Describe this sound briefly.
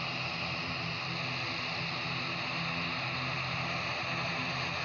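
ATR 72 twin-turboprop airliner's engines and propellers running with a steady drone and a hum of steady pitched tones as the plane taxis and rolls along the runway.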